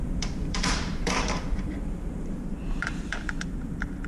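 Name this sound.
ratchet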